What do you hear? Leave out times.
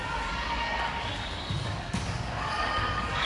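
Volleyball play in a gym.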